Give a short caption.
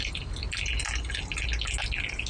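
Hot water poured in a thin stream from a kettle spout into a small Yixing clay teapot packed with wet puer leaves.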